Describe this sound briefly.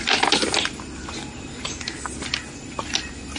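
Footsteps crunching on railway track ballast.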